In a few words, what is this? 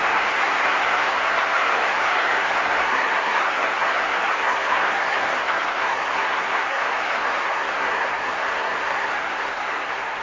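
audience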